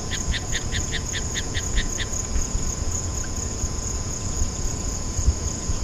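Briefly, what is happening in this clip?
Forest nature ambience: insects trill steadily and high-pitched throughout.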